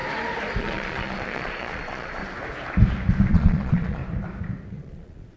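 Audience applauding, the clapping dying away near the end. A few low thumps join in during the last couple of seconds.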